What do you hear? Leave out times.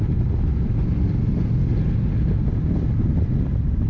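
Steady, loud wind rush on the microphone over a Honda Rebel 1100 motorcycle cruising at an even speed, its parallel-twin engine running low and steady underneath.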